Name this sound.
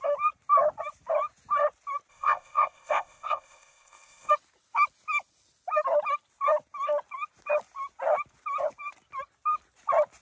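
beagle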